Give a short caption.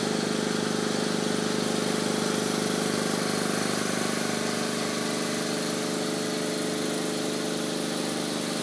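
Stationary electric air compressor running steadily, its pump giving a continuous mechanical hum.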